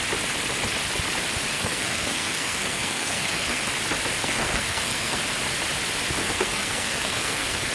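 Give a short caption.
Hailstorm: hailstones pelting down on the ground and grass in a loud, dense, steady clatter of small impacts.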